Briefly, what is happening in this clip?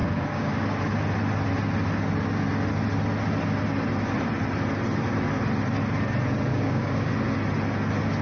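A heavy engine drones steadily with a strong low hum and no break or change.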